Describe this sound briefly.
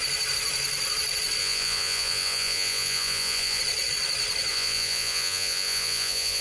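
Axial SCX24 C10 RC crawler's small electric motor and gears giving a steady high-pitched whine, wavering slightly, as the truck crawls slowly up a steep wooden ramp at low throttle.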